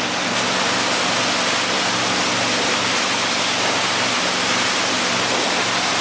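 Steady rush of a speedboat's churning wake and moving air, over the low, even hum of the boat's engine under way.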